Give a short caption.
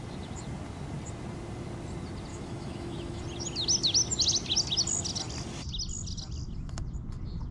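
Male lazuli bunting singing.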